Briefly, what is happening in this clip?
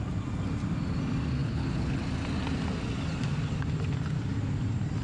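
Steady low rumble of road traffic.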